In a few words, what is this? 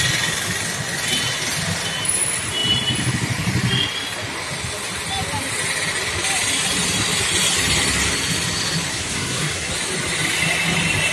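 motorcycle engine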